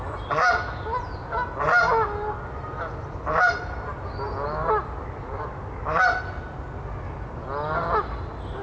Soundscapes > Nature
A morning recording at Wolseley Nature Reserve, Staffordshire. Zoom H6 Studio, Mono. XY Mics.